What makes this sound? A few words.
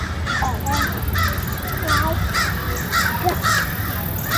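birds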